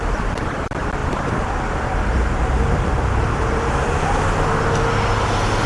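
City street traffic: steady road noise with a vehicle's low engine hum that grows louder from about one and a half seconds in.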